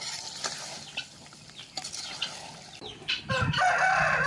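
A rooster crowing: one loud call beginning about three seconds in, after a stretch of quieter scattered sounds.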